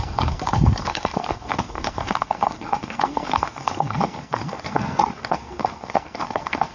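Hooves of several horses clip-clopping at a walk on a paved lane: a steady, uneven stream of sharp clops from the overlapping footfalls.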